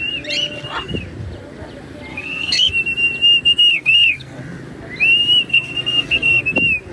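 A person whistling three long, high, steady whistles, each sliding up at the start and down at the end, the middle one the longest. This is a recall call to a free-flying pet bird.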